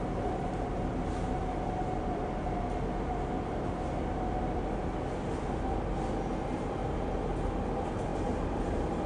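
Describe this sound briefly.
Singapore MRT train running along the line, heard from inside the carriage: a steady rumble of wheels on the track with a steady whine held throughout.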